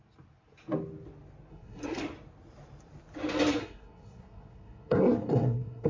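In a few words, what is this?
hole punch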